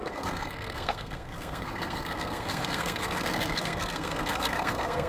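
Mercury 150 outboard on a bass boat idling steadily at the dock, with wind buffeting the microphone.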